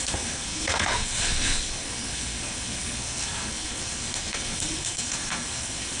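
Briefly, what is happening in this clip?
Computer keyboard keystrokes as numbers are typed into a field, in short scattered clusters.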